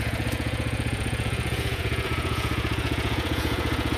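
Woodland Mills HM122 sawmill's 9.5 horsepower single-cylinder gasoline engine idling with a steady, even putter.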